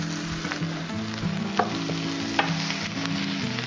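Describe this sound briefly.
Sliced onions sizzling steadily in hot olive oil in a frying pan, stirred with a wooden spatula that knocks against the pan a few times.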